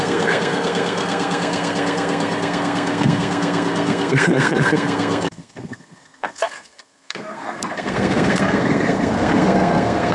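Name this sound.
diesel engine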